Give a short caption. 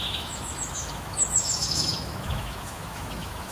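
Birds chirping over steady rain.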